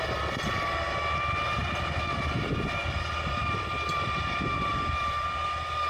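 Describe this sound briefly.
Massey Ferguson 3080 tractor's diesel engine running steadily under load as it pulls a disc plough, slowly growing fainter.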